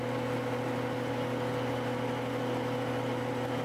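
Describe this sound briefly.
GM TDH-5303 transit bus's Detroit Diesel two-stroke engine running steadily, its pitch holding level throughout, with an even hum of road and drivetrain noise under it.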